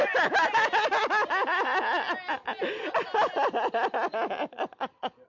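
Loud, high-pitched laughter in rapid short peals, dying away about five seconds in.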